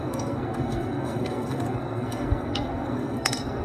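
Wooden spoon stirring a thick, wet spice marinade in a ceramic bowl: soft squelching scrapes with scattered light clicks of the spoon against the bowl, over a steady background hiss.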